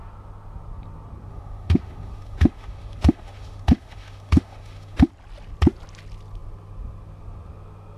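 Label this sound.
catfish clonk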